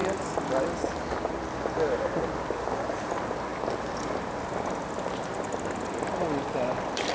Berlin: Vermessungspunkt Maybachufer / Bürknerstraße - Klangvermessung Kreuzkölln ::: 27.10.2012 ::: 03:49